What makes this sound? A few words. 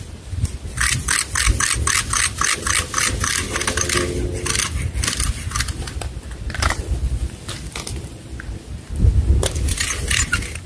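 fishing reel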